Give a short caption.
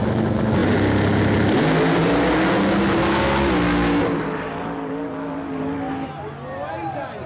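Big-tire drag race car engine running with a steady low rumble.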